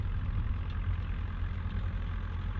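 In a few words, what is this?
tractor engine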